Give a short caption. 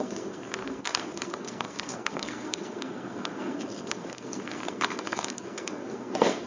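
Plastic packaging crinkling and rustling in irregular bursts, with scattered light clicks and taps.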